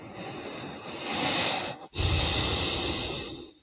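A man's long, deep breath close to the microphone: a rising in-breath, a brief catch about two seconds in, then a louder out-breath lasting over a second.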